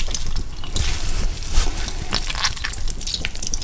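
Rosehip puree squeezed by hand through a fine mesh cloth: strained juice streaming and dripping into a saucepan of liquid in irregular splashes, with wet squelching from the cloth.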